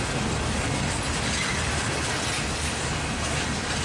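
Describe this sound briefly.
Empty double-stack intermodal well cars of a freight train rolling past: a steady, continuous rumble of steel wheels on the rails.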